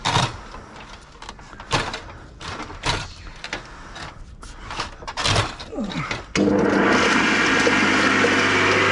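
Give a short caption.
A homemade guillotine blade chopping fish for berley makes a run of sharp, irregular chops and knocks.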